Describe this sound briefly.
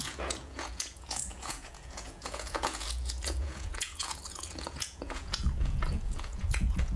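Close-up eating sounds of a crispy deep-fried tail and rice: crunching, chewing and many sharp crackles.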